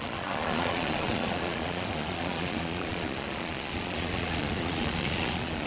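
Sea surf surging and washing against a rock ledge, a steady rushing of breaking water, with wind buffeting the microphone.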